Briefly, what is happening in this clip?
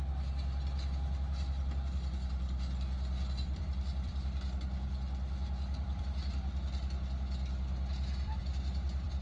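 Large crawler bulldozer's diesel engine running steadily as the machine works, a deep, even drone, with a faint thin whine coming and going over it.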